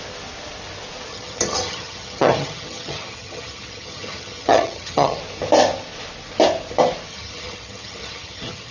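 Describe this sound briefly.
Steel ladle stirring and scraping onions, tomatoes and spice powders in an aluminium kadai.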